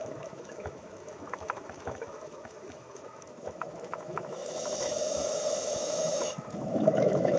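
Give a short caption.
Scuba regulator breathing heard underwater.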